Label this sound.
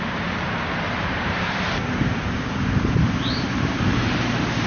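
noise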